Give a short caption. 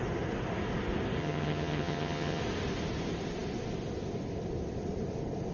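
Sea surf breaking on a sandy beach.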